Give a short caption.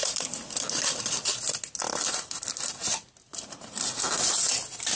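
Colored foil wrapping crinkling and tearing as it is peeled off a small toy car by hand, in bouts with short pauses.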